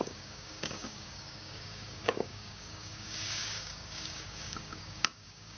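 Black leather dress shoes being pulled off and set down on a concrete patio: a few sharp knocks and scuffs, the loudest about two seconds in and another near the end, over a steady low hum.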